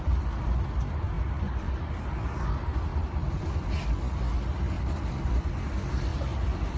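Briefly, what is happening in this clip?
Steady low rumble of a car on the move: engine and tyre noise heard from inside the cabin.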